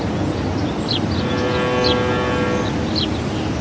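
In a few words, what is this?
ambient noise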